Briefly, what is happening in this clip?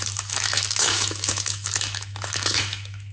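Clear plastic packet around a purple clay crinkling as it is handled and torn open.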